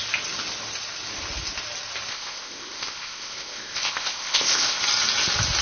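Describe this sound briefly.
Batter-coated chicken pakoda pieces deep-frying in hot oil in a kadai.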